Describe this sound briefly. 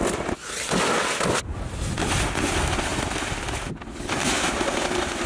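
Water splashing and churning as people swim and drop off a slide into a small pool.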